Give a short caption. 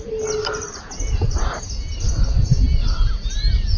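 Several birds singing and chirping from the riverside trees, many quick high chirps and short gliding whistles overlapping.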